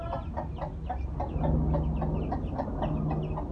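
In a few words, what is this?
hen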